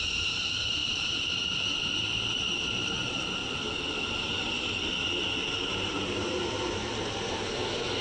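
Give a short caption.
Electric multiple unit pulling out of the platform and gathering speed.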